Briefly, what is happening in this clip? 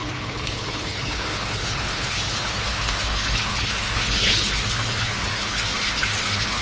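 Steady trickling and splashing of water from the filter or pump outflow in a paludarium's water section, over a low, steady hum.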